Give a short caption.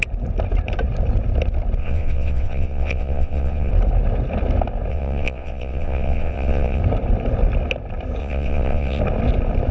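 A cyclocross bike ridden fast over bumpy grass and mud, heard from a handlebar camera: a steady low rumble of tyres and wind on the microphone, with frequent sharp clicks and rattles as the bike jolts over the rough ground.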